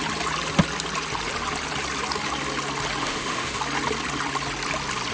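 A stream running steadily, with two sharp pops from a small pine kindling fire that is just catching, about half a second and half a second in.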